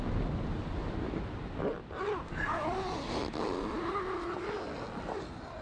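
Storm wind buffeting the microphone as a van's roll-out awning is pulled in. About one and a half seconds in there is a sharp knock, then a wavering, moaning pitched sound for about three seconds.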